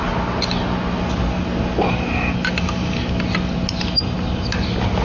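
Scattered light metallic clicks of a combination wrench on a nut welded onto a broken exhaust manifold bolt, as the bolt is turned out of an LS cylinder head, over a steady low hum.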